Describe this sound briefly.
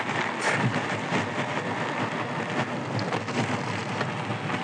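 Electric mountain bike's wide tyres rolling over a gravel and dirt road, a continuous crunching and crackling with frequent small rattles and knocks from the bike.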